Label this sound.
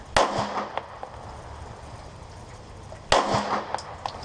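pistol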